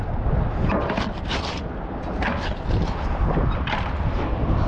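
A few short knocks and scrapes as a gloved hand picks debris off a magnet-fishing magnet and handles it. A steady low wind rumble sits on the microphone underneath.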